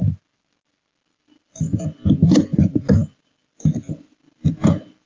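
Computer keyboard typing: faint keystrokes in a few short runs with pauses between.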